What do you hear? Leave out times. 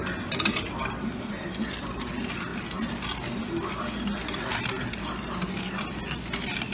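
Wire whisk beating a runny bread pudding mixture in a ceramic bowl, its wires scraping and ticking against the bowl over and over.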